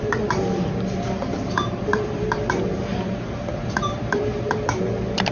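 Oligio radiofrequency skin-tightening machine firing pulses through its handpiece on the eye area: sharp clicks every half second to a second, several of them with a short low beep, over a steady low hum.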